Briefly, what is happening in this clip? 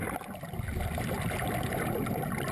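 Scuba regulator breathing heard underwater.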